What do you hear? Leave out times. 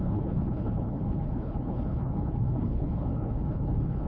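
Steady rumble of a car driving along a highway: tyre and engine noise at a constant cruising pace.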